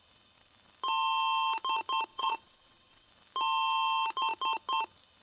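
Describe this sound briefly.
Computer beep code from a PC speaker.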